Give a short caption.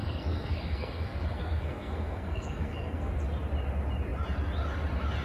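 Outdoor ambience of wild birds chirping and calling in short, scattered notes, with a few longer calls, over a steady low rumble.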